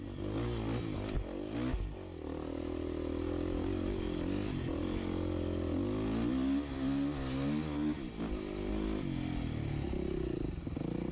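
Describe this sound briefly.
Off-road dirt bike engine running on a trail, the throttle constantly opening and closing so the pitch rises and falls.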